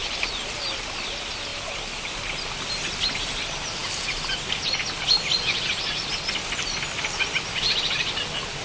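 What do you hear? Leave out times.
Reed-bed ambience: small songbirds give faint, scattered chirps and rapid trills over a low steady hiss.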